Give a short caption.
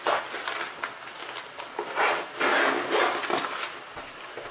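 Nylon drone carrying bag being handled.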